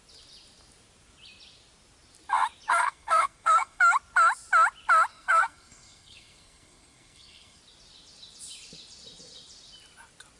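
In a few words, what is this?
turkey call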